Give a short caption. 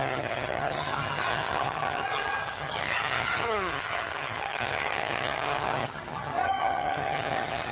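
Live sound of an indoor basketball game: a basketball bouncing on the hardwood court and players' and spectators' voices carrying in a large gym.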